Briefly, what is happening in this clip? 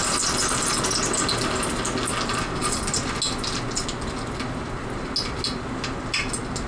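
Hot canola oil sizzling in a pot on the stove.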